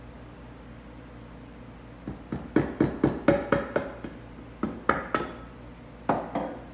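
Sharp wooden knocks from a dry-fitted chair leg being worked loose by hand from its mortise in the chair seat. About fourteen quick knocks come in three bunches, starting about two seconds in.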